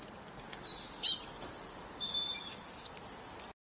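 Small songbirds chirping: a quick run of high chirps about a second in and another near three seconds, over a faint hiss, cut off suddenly just before the end.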